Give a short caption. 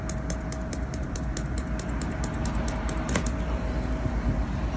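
Coarse holographic glitter shaken out of a small plastic jar and pattering onto an adhesive-coated wooden board.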